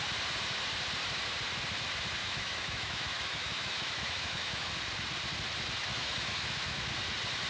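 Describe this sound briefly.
Ground firework fountains (gerbs) spraying tall columns of sparks, a steady loud hissing rush with a rough rumble underneath.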